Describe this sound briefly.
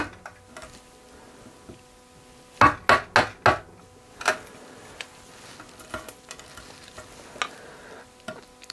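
Wood chisel driven down into a broken tenon stub in a chair-seat mortise by short runs of quick, sharp blows, splitting out the old glued-in wood. Between the runs come small cracks and scrapes as the chips break loose.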